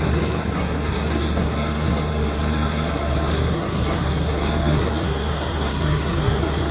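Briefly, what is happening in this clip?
Kubota M6040 SU tractor's diesel engine running.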